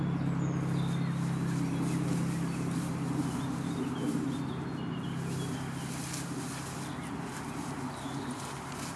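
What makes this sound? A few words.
motor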